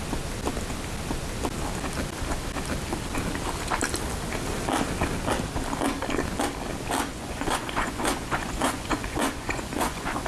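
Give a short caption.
A person chewing crunchy food close to the microphone.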